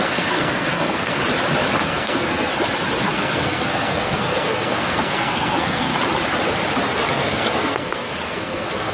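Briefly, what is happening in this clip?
Shallow rocky river running over stones: a steady rushing, babbling flow, with a few light knocks here and there.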